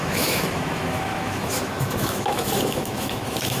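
Light clicks, knocks and rustling of packaging being handled in a foam shipping box, over a steady low hum. The clicks are sharper about two and a half seconds in and again near the end.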